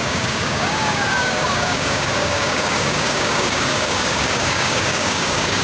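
Rows of decorative fountain jets splashing into a pool, a steady rush of falling water, with faint voices of people in the crowd.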